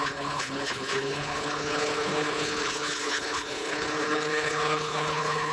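Electric countertop blender motor running at full speed with an empty jar, a loud, steady whine at one constant pitch. This is a test run just after its blade assembly was replaced, and the pitch starts to fall right at the end as it is switched off.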